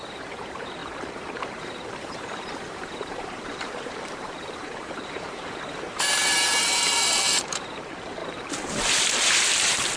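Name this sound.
static and water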